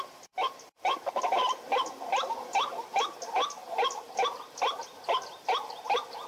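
White-breasted waterhen giving a long run of croaking calls, about two or three a second, each call dropping in pitch.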